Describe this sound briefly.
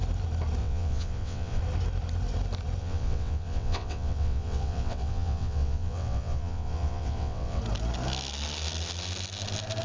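Onboard sound of a Kawasaki inline-four motorcycle engine under way.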